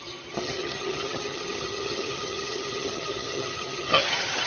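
Beef curry cooking under a metal lid, a steady hiss of steam and sizzling. About four seconds in, the lid clinks against the pot as it is lifted.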